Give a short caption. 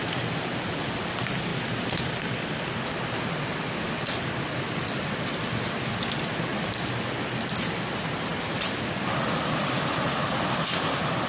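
Bamboo stems and undergrowth being cut with a knife: irregular sharp snaps, cracks and chops over a steady rustle of leaves and stalks.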